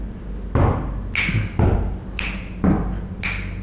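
Finger snaps alternating with duller hand taps, seven strokes in all. They beat out the uneven long-short grouping of a seven-beat (7/8) rhythm, repeating about once a second.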